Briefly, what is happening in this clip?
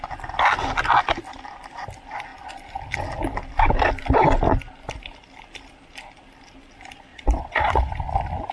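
Underwater sound from a camera below the surface.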